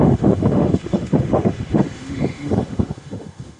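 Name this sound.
road traffic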